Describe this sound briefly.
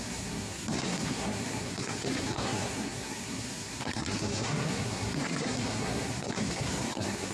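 Aerial fireworks shells bursting.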